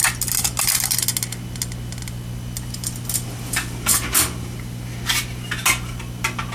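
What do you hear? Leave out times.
Small plastic cases and packaging being handled: faint scattered clicks and rustles.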